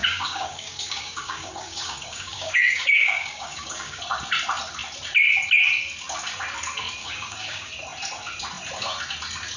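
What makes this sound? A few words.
bulbul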